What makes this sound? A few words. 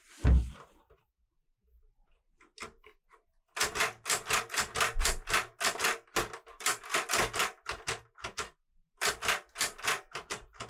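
typewriter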